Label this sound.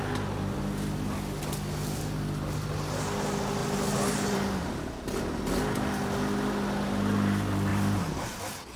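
lawn mower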